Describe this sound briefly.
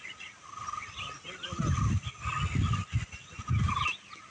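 Birds chirping and calling in short, high notes.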